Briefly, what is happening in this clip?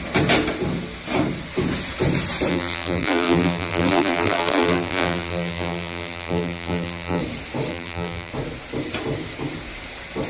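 Brinjal slices shallow-frying in oil in a pan, the oil crackling in many small pops.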